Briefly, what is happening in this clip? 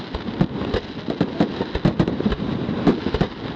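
Aerial fireworks going off in a dense, unbroken barrage.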